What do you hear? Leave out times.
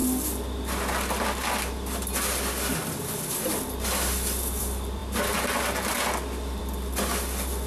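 Crushed cornflake crumbs crunching and crackling in irregular bursts as a hand presses an egg-coated fish fillet into them in a metal pan.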